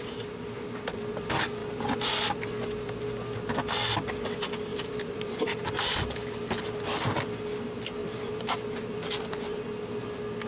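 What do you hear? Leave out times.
Plastic casing of a Philips under-cabinet CD player being handled and turned over on a workbench: scattered knocks and clicks.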